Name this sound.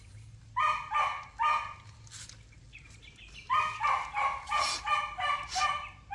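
dog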